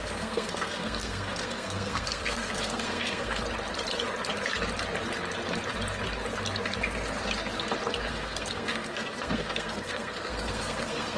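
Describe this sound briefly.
Marinated chicken pieces deep-frying in hot oil in a kadhai: a steady sizzle with scattered small crackles and pops.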